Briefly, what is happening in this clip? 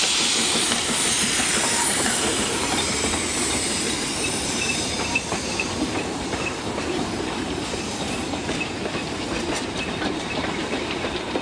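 Narrow-gauge steam train passing.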